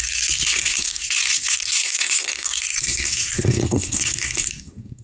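A packet being crinkled and rustled without a break, with a dull low knock about three and a half seconds in, then the crinkling stops abruptly near the end.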